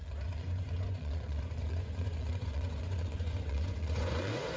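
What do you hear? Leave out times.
Dragster engine running with a deep, heavy rumble that grows louder.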